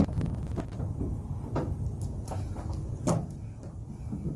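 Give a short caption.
Hand ratchet with a socket on an extension clicking as it backs out the tailgate handle bolts.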